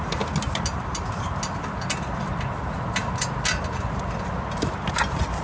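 Small, irregular clicks and taps of a plastic junction-box cover being handled and pressed into place on the back of a solar panel, over a steady low background rumble.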